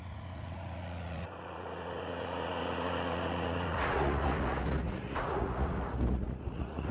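A motor vehicle's engine running, growing steadily louder until it is loudest about four to six seconds in, then easing off near the end.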